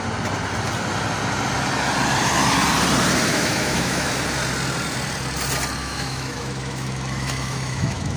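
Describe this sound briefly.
Road traffic at a street: vehicles pass by over a steady low engine hum. The passes swell up and fade.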